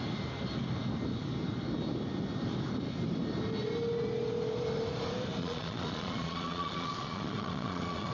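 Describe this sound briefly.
Boeing 747-400 freighter's four jet engines running as it rolls along the runway.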